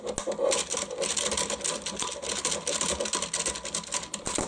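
Rapid small clicks and rattles of a plastic RC truck chassis being worked on by hand while a screw in the steering unit is undone, with one sharper click near the end.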